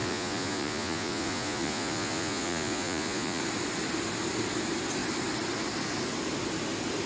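Waterfall rushing steadily, a strong cascade of water falling over rock.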